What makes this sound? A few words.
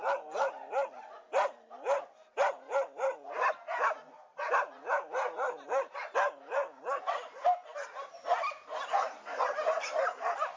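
dog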